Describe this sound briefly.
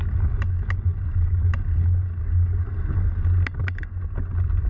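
Steady, loud low rumble of riding fast along a bumpy dirt singletrack, with frequent sharp knocks and rattles from the trail's bumps. The rumble holds much the same over the whole ride.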